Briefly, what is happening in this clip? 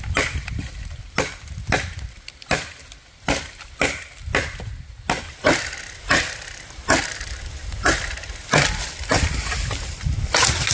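Machete chopping into a wooden branch.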